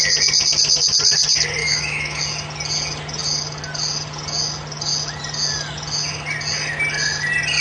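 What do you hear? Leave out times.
River warbler singing.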